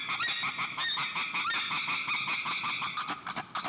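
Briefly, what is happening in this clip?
White-tailed eagle calling.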